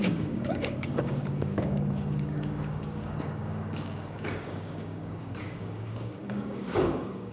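Footsteps and a door: scattered clicks and knocks as a person goes through a church door and climbs a short flight of stairs, with one louder knock near the end.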